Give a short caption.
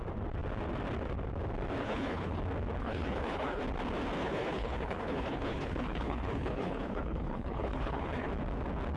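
Freight train passing right beside a ground-level microphone: a very loud, steady rushing rumble of wheels on rail, with wind from the train buffeting the microphone.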